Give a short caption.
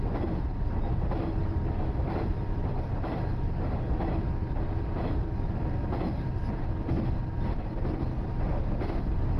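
KiHa 110 series diesel railcar under way: a steady, loud mix of engine hum and wheel-on-rail rolling noise, with wheels clicking over the rail joints.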